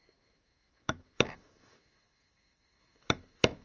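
A basketweave leather stamping tool struck with a mallet, driving the pattern into holster leather laid on a granite slab. It gives sharp knocks in two pairs, one pair about a second in and the other near the end.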